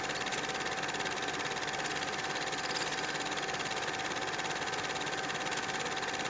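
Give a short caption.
Super 8 film projector running: a steady mechanical whir with one constant tone through it.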